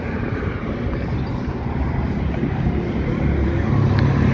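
Outdoor street noise with a ragged low rumble, and a motorcycle engine running past, its hum growing clearer near the end.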